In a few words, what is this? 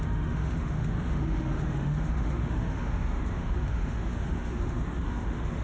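vehicle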